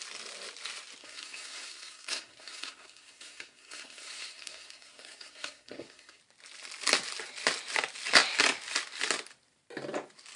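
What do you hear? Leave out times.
Plastic bubble-padded mailer being cut and pulled open by hand.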